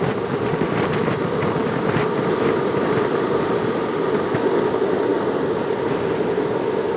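Longboard wheels rolling on asphalt at speed: a steady road rumble.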